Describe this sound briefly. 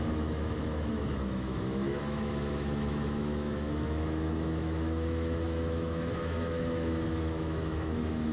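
Outboard jet boat motor running at speed under way, with water and wind rushing.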